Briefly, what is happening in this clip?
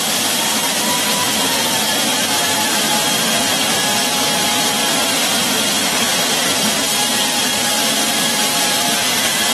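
Steady hissing ambience of a car factory.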